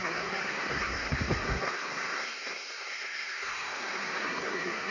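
Steady hiss of aerosol snow-spray cans being sprayed over a crowd, with a few low thumps about a second in.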